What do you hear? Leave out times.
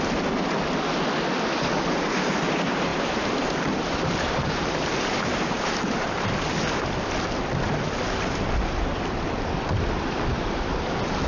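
Whitewater rapids rushing and splashing around a canoe's hull, with wind buffeting the microphone now and then.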